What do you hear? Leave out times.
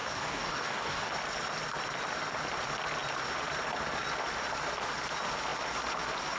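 Boeing 777 jet engines running at low power on the runway.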